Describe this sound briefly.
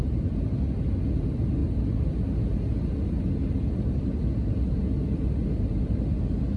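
Steady low rumble of jet engine and airflow noise heard inside the cabin of an Airbus A320 airliner from a window seat over the wing, descending on approach to land.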